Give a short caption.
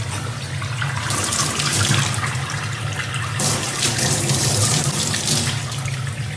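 Water running from a tap into a stainless steel sink, splashing unevenly as a young chimpanzee plays in the stream.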